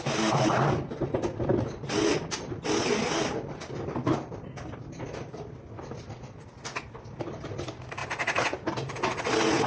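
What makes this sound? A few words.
cordless drill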